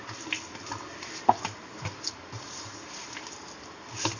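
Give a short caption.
A hand kneading a wet mixture of minced mutton and pearl millet flour in a steel bowl: irregular squishing and patting, with scattered short sharp clicks.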